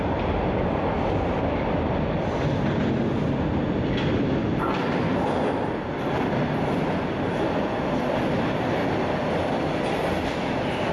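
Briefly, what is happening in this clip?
Toronto TTC subway train pulling into the station: a heavy, loud rumble as it comes in.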